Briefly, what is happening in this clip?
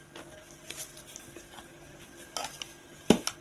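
Scattered light clicks and knocks of a plastic spatula and brush handled against a glass jar and plastic lid.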